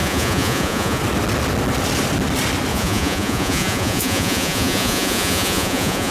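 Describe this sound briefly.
Loaded bauxite freight train rolling past: a steady rumble of steel wheels on rail from the loaded ore wagons, with a few sharp clicks.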